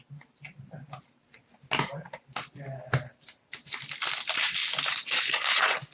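Hockey card pack's foil wrapper being torn open and crinkled by hand. Scattered small crackles come first, then from about four seconds in a dense stretch of crinkling that is the loudest part.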